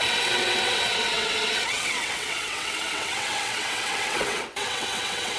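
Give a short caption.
Cordless drill spinning a hole saw through the plastic wall of a hard case. It runs in several bursts with short pauses.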